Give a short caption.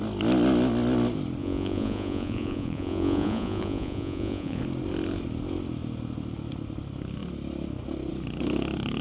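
Dirt bike engine heard from the rider's helmet camera, revving up and dropping off again and again with throttle and gear changes as it is ridden around a motocross track, with a few sharp knocks along the way.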